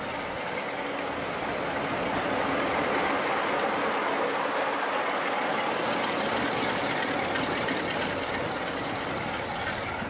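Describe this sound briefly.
Class 47 diesel locomotive 47712's Sulzer twelve-cylinder engine running loudly as it passes at the head of its train.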